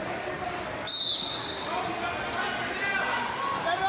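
A referee's whistle blown once, a short shrill blast about half a second in, signalling the start of a wrestling bout, over the voices of a gymnasium crowd.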